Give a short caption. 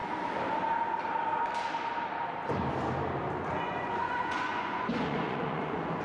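Ice hockey game sounds in a rink: several sharp knocks over a steady background of voices.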